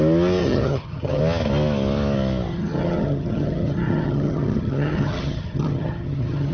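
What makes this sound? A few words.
motorcycle engine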